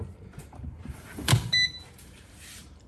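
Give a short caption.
Instant Vortex Plus air fryer oven.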